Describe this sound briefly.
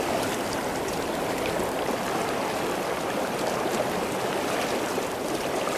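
Rushing mountain-river rapids: a steady, even wash of flowing water.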